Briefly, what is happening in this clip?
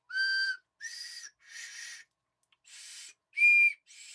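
Plastic multi-tube toy train whistle with candy pellets in its tubes, blown one tube at a time in about nine short toots, the notes stepping up in pitch. Several tubes give only a breathy hiss with no clear note: duds.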